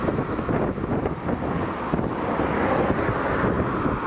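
Wind rushing over the microphone of a moving bicycle, steady throughout, mixed with the noise of cars passing close alongside.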